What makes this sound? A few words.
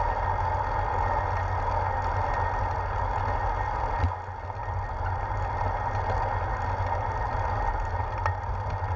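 wind noise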